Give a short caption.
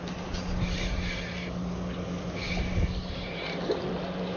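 Steady drone of a motorboat engine holding one pitch, with gusts of wind rumbling on the microphone.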